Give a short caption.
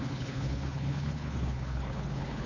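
Engines of several cars and trucks idling and revving as they drive past one after another, with changes in sound where one vehicle gives way to the next.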